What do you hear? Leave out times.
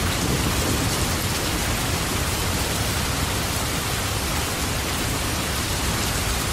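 Rain-and-thunder ambience.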